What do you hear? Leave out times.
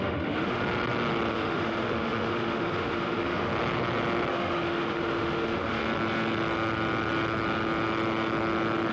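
An aircraft engine running steadily, a constant pitched drone over rushing noise.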